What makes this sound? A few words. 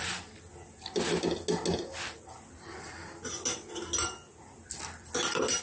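kitchen utensils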